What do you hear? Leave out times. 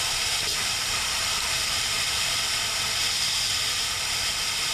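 Inline-four sport motorcycle cruising at a steady speed, its engine drone under a loud, steady rush of wind and road noise, heard from on the moving bike.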